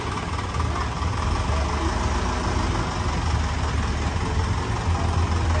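Light cargo truck's diesel engine running steadily at low revs, a constant low hum.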